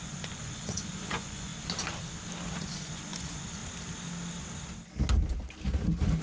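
Light taps and scrapes of a plastic spreader working resin into fiberglass mat on a table, over a steady low hum; about five seconds in, a run of loud knocks and bumps.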